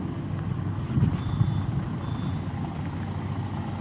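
MAN NG313 articulated bus's D2866 turbocharged horizontal inline-six diesel idling at a standstill, a steady low rumble. Two short, faint high beeps sound around the middle.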